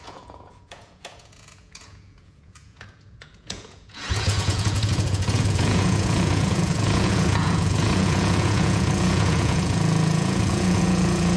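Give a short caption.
Short hisses and clicks from an aerosol can sprayed at the engine.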